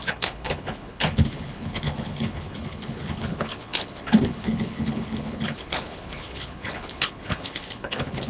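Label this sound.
wrench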